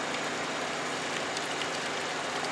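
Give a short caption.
Steady machine hum with a constant hiss, as of the motors of a homemade refrigeration and air-conditioning rig running.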